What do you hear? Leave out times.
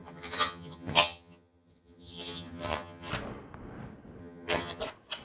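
Plastic LEGO plates and bricks clicking and clattering as they are handled, picked from a loose pile and pressed together: an irregular run of short clicks and rustles.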